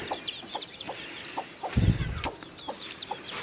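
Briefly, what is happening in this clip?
Chickens clucking and chirping in short, quick calls.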